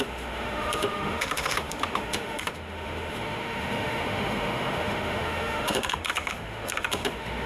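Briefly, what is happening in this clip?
Typing on a Redgear Shadow Blade mechanical keyboard with clicky blue Cherry MX-clone switches: fast runs of sharp key clicks in bursts.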